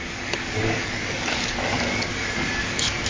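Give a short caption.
Pieces of stained glass clinking and tapping against each other and the work table as they are handled, with a hand-held glass cutter scoring across amber glass.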